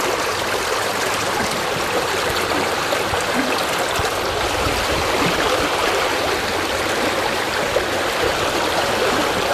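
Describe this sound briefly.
Shallow rocky stream flowing over stones and down a small cascade: a steady, even rush of water that does not change.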